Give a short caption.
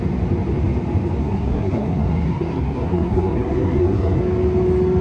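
Siemens S70 light rail train running between stations: a steady rumble of wheels on track, with a faint whine in a few tones that drift slightly in pitch.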